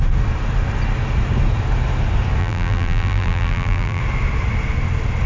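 Wind buffeting the microphone in a steady low rumble, with a faint distant vehicle hum that swells from about two and a half to four and a half seconds in.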